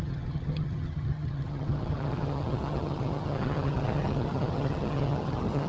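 Wind buffeting an outdoor microphone: a steady low, gusty rumble.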